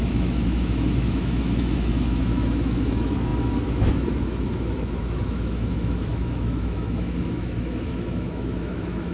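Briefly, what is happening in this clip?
Scania R tractor unit's diesel engine idling steadily.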